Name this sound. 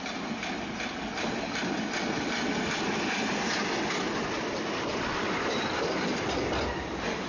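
freight train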